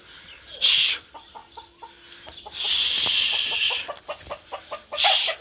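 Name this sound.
rooster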